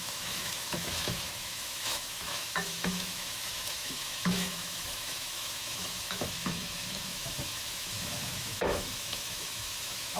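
Peas and onion sizzling in an enamelled cast-iron pot, stirred with a wooden spoon that scrapes and clicks against the pot. A loud knock about eight and a half seconds in, as the spoon is set down in the pot.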